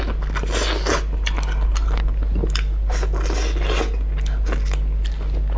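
Close-miked biting and chewing of salt-baked chicken: many short wet mouth clicks and a few louder crunchy bursts, over a steady low hum.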